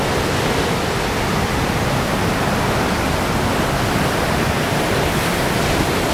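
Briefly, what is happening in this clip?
Pacific Ocean surf breaking and washing up the shore: a continuous rushing wash of waves that swells and eases slightly in loudness.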